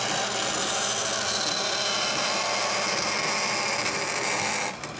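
Vertical bandsaw cutting an aluminum plate: a steady high hiss of the blade in the metal over the saw's running hum. The cutting noise drops off abruptly near the end while the saw keeps running.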